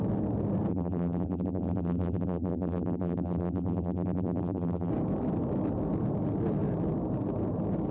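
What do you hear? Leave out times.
Steady engine and road noise inside a patrol car driving at highway speed.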